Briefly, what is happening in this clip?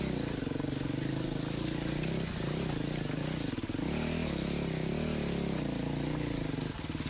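Off-road vehicle engine running under load on a rough trail, its pitch rising and falling repeatedly with the throttle.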